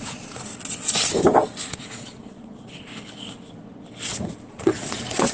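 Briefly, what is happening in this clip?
Sheets of card and paper being handled: intermittent rustling and sliding as the sheets are turned over and moved, with a few sharp clicks as they are set down.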